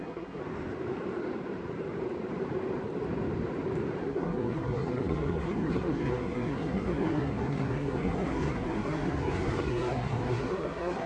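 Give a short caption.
R32 subway train pulling into an elevated station.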